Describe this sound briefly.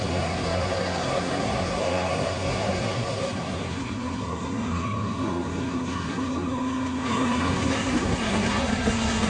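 Elva Formula Junior's engine heard onboard, running at a steady high pitch.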